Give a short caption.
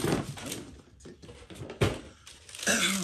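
Clear plastic bag crinkling and rustling as a wrapped helicopter canopy is handled and lifted.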